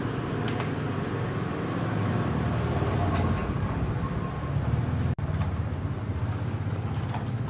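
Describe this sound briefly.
Sharp metal clinks and taps as a splined drive shaft is worked onto the output of a motorcycle reverse gearbox.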